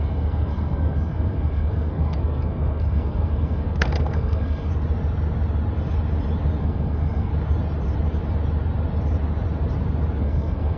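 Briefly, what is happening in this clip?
Steady low rumble of road and engine noise heard inside a moving car's cabin at highway speed.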